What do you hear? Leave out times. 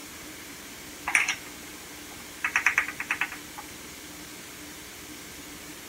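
Measuring spoon scooping dry yeast granules from a glass jar.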